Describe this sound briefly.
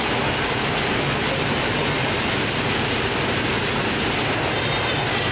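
Steady machinery noise of a fish-processing line: conveyors and motors running, with a constant rushing hiss and a faint low hum.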